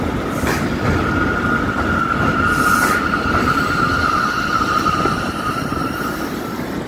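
R179 subway train pulling into an elevated station and braking, its rumble carrying a steady high squeal for most of the approach. Two short hisses sound, one just under a second in and one about three seconds in.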